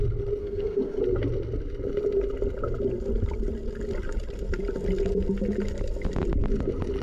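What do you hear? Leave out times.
Underwater ambience heard through a camera housing while spearfishing over a reef: a muffled low rumble with a steady low hum, scattered clicks and crackles, and a few sharper knocks and splashy bursts.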